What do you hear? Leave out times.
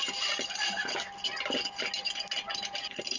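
Coiled heating-element wire of an electric hot-plate being scraped and pulled out of its ceramic grooves with cutters: irregular light metallic scratching, rattling and clinking. The old element is cracked and broken in many places.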